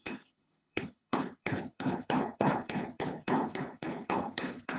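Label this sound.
mortar and pestle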